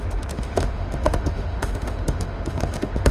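Typing on a computer keyboard: quick, irregular key clicks, with a few harder strokes near the end, over a low steady hum.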